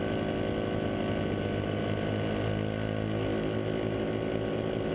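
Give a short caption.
Small motorcycle engine running steadily at cruising speed, heard from a camera mounted low on the bike.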